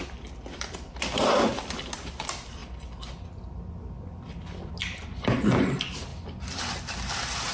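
A person chewing and eating potato chips, with wet mouth sounds and a few sharp clicks. There is a louder thud about five seconds in, and chips rustle in a bowl near the end.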